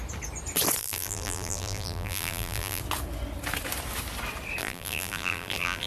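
Large philodendron leaves brushing and rustling, with footsteps on a dirt path, as someone pushes through close foliage. The sharpest rustle comes about a second in, and faint bird chirps sound in the second half.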